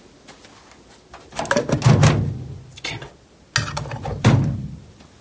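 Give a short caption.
Knocks, clatter and scraping from things being handled and moved, in two bursts.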